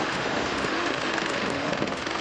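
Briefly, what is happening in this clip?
Diesel engine of a homemade tractor-built loader running steadily as it drives forward, pushing a load of sand with its hydraulic front blade.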